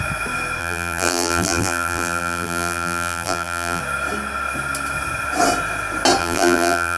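Helen Chen 12-inch carbon steel wok scraping and clanking against the burner's metal support ring as it is shifted by the handle, in two bouts: about a second in and again near the end.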